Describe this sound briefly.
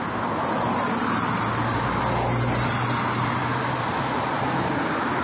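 Road traffic on a wide multi-lane city road: a steady wash of tyre and engine noise, with several cars passing close by, each swelling and fading.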